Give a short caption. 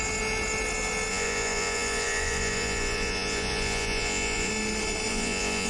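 Two-post vehicle lift's electric hydraulic power unit running steadily under a heavy test load, its motor and pump giving a constant whine as the arms raise the weights.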